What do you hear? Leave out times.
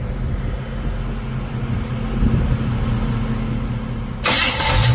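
1979 Chevrolet Malibu's engine.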